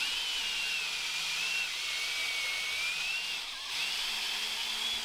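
Cordless drill spinning a countersink bit into a wooden block. Its motor whines steadily, wavering in pitch as the bit cuts, then stops abruptly near the end.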